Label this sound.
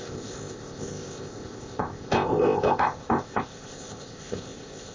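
stirring pot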